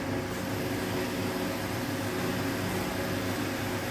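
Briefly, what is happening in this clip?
Steady low hum and hiss of a running machine, unchanging throughout.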